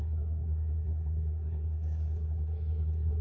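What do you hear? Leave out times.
A steady low machine hum with several faint steady tones above it, unchanging in level throughout.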